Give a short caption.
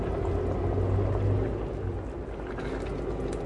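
Pot of red lentil soup bubbling at a steady boil while a silicone spatula scrapes tomato-onion mixture off a nonstick frying pan into it and stirs, with scattered light clicks and scrapes.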